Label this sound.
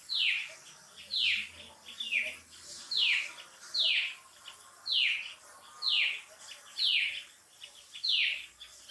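bird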